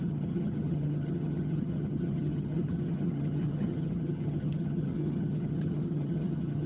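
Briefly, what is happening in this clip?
Cabin sound of a Boeing 737-800 taxiing: its CFM56-7B jet engines at idle make a steady hum with a faint constant whine.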